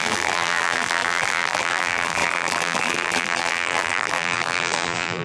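Congregation applauding, holding steady for several seconds and then dying away near the end.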